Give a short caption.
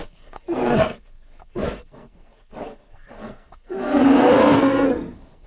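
An animal's rough calls: several short ones in quick succession.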